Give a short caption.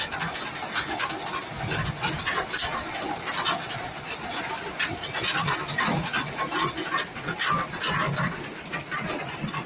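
Heavy summer rain falling steadily, with many irregular close taps of drops striking the window and the plastic film on it.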